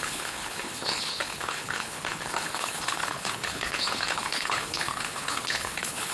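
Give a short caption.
Aerosol spray-paint can hissing as it coats diesel engine parts.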